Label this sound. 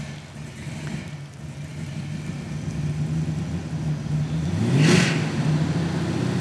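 truck engine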